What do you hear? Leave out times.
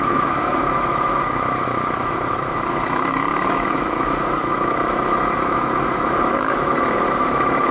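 Enduro dirt bike's engine running steadily under way along a rough trail, heard from on board the bike. A few sharp knocks cut through it.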